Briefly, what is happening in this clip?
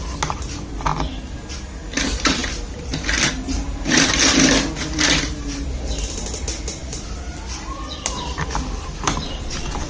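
Plastic toy pipe pieces and wheels being handled and fitted together.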